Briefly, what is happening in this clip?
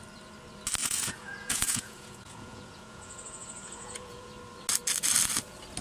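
Chickens clucking and a rooster crowing, with scattered sharp metal clanks and taps from hand tools on a steel workbench.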